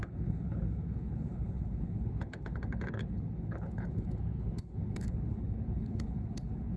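Ratcheting PVC pipe cutter clicking as it is worked through a PVC condensate drain pipe, with a quick run of clicks about two seconds in and single clicks after. Under it runs a steady low rumble.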